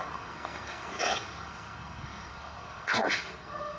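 A Rottweiler giving short, sharp barks: one about a second in, then two in quick succession near the end.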